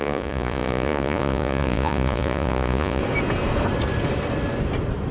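Pine forest wildfire burning: a loud, steady rumble with scattered crackles and pops.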